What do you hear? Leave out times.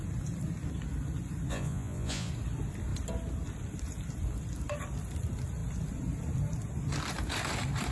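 Bacon sizzling in a cast-iron skillet over a campfire, with a few sharp clicks of metal tongs against the pan.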